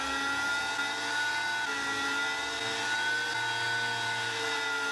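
Small handheld rotary tool running with a pointed engraving bit, cutting letters into a hard plastic tool housing. It gives a steady high-speed whine whose pitch sags slightly and recovers every second or two as the bit bites into the plastic.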